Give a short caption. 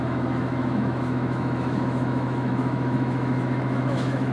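Steady drone of a KiHa 100 diesel railcar's engine heard from inside the car, a constant low hum with a faint high tone above it.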